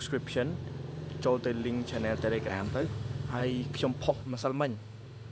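A person talking, over a steady low rumble that drops away near the end.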